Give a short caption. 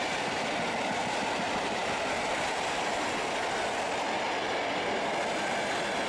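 Newag Griffin electric locomotive pulling away with a long rake of passenger coaches, the coaches' wheels running past on the rails as the train gathers speed.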